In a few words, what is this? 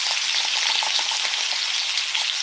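frying pan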